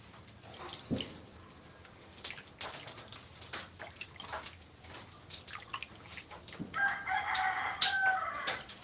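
Wet squelching, dripping and small splashes as hands knead and squeeze grated coconut in a basin of water, pressing out coconut milk. About seven seconds in, a rooster crows for about a second and a half.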